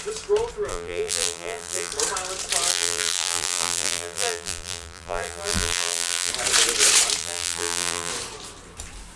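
Foil trading-card pack wrapper crinkling and crackling as it is torn open and handled, loudest about three seconds in, with cards handled and stacked near the end.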